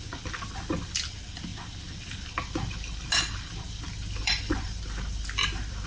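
Metal spoon clinking against a ceramic dinner plate while eating: four light clinks about a second apart, the loudest a little past halfway, over quiet room tone.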